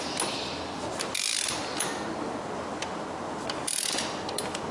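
Ratchet of a torque wrench clicking in three short runs as the diesel injectors are tightened to about 60 N·m, with single sharp clicks in between.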